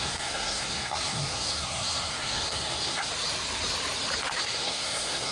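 Shallow mountain stream running over rocks, a steady rushing hiss of water, with a few short faint high-pitched blips.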